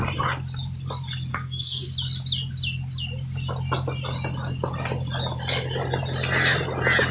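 Birds chirping in short, repeated notes, including a quick run of falling chirps about one and a half seconds in, over a steady low hum and scattered small clicks and knocks.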